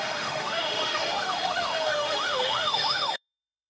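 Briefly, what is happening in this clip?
Siren yelping.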